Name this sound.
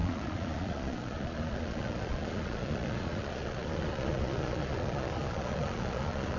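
river rapids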